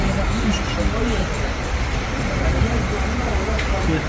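Steady low rumble of open-air café ambience with road traffic, faint voices, and a short click near the end.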